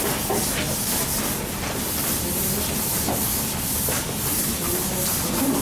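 Felt whiteboard eraser rubbing across a whiteboard in repeated back-and-forth strokes, a steady swishing hiss.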